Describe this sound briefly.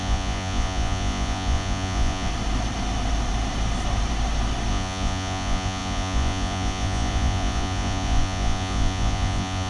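Light single-engine propeller airplane's engine and propeller droning steadily in cruise, heard from inside the cockpit.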